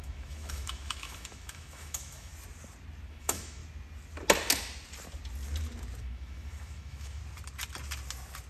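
A steady low rumble with a few sharp clicks and clacks scattered through it, the loudest a double clack about halfway through.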